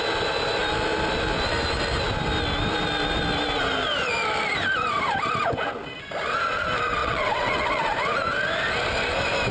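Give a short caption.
Traxxas Summit RC truck's electric motor and geartrain whining as it drives over sand, the pitch rising and falling with the throttle.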